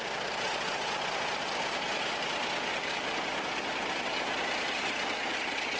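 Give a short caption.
Class 47 diesel locomotive's Sulzer twelve-cylinder engine working hard as it pulls a loaded passenger train away from a stand, with wheels rumbling over the rails.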